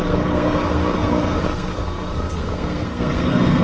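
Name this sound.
tube radio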